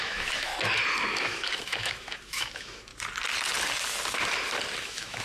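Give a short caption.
Rustling and crinkling handling noise with many scattered light clicks and knocks, irregular throughout, with no steady tone or rhythm.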